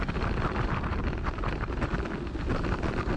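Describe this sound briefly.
Wind buffeting the camera microphone: a loud, steady rushing noise, heaviest in the low end, that swells and dips slightly.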